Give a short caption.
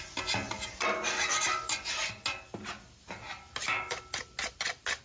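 Metal spatula and bench scraper scraping and clanking in quick strokes across a hot steel griddle top, while water squirted onto the hot surface sizzles into steam, softening the hardened sugary sauce so it lifts off.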